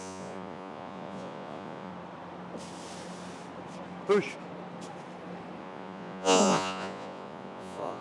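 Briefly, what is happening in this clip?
A man's strained grunts and groans while pushing heavy reps on a plate-loaded chest press machine.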